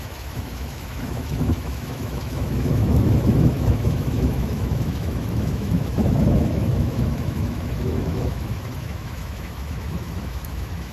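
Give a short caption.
Steady rain falling throughout.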